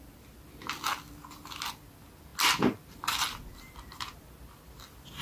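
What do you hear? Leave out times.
Scattered plastic clicks and knocks from a string trimmer's recoil starter being handled.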